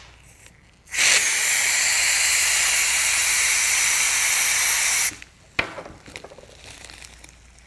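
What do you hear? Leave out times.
Liquid butane sprayed from a can into a plastic zip-top bag.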